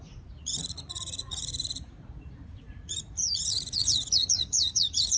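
Caged white-eye singing: two short, high warbled phrases, then after a pause of about a second a fast, loud run of high notes, each sliding downward, several a second.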